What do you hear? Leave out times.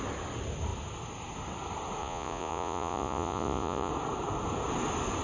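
Water pouring over a weir and falling onto rocks: a steady rushing, with wind buffeting the microphone.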